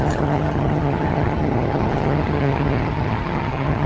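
Wind buffeting the microphone in a steady, dense rumble.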